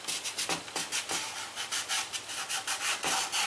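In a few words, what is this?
chalk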